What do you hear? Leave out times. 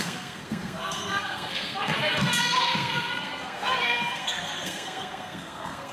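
Voices calling out across an echoing sports hall during a floorball game, mixed with the sharp clacks of plastic sticks and ball and footfalls on the court floor.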